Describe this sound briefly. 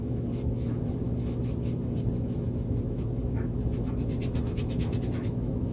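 Paintbrush bristles dragging paint across a bare wooden side panel.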